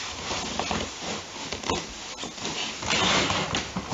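Rustling and light knocks of things being handled and shifted about on a wooden floor, with a couple of sharp clicks.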